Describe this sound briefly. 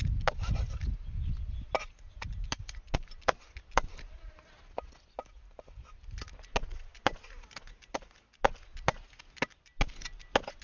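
Meat cleaver chopping raw chicken into pieces on a round wooden chopping board: irregular sharp chops, a few of them much heavier blows, with lighter taps in between.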